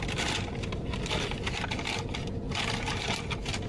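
Fast-food paper packaging being handled and unwrapped, with a quick, irregular run of crinkles and rustles.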